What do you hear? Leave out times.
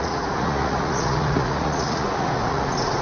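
Steady rain falling on trees and the pond.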